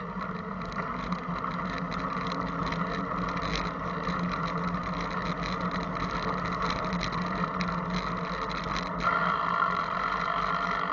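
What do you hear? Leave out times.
Steady rumbling noise with constant rattling and a faint steady hum, picked up by a camera moving along a path.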